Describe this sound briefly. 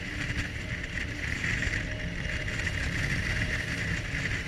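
Commercial jet boat running at speed: a steady engine rumble under a loud rush of water and air.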